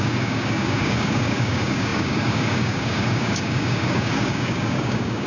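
Carrier WeatherMaker 8000 80,000 BTU gas furnace running with its four burners lit: a steady rushing noise over a low hum.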